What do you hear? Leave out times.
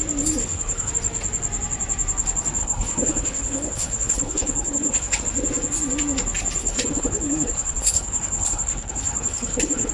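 Male highflyer pigeons cooing, one low rolling coo after another. A steady high-pitched whine sits underneath, with a few short clicks.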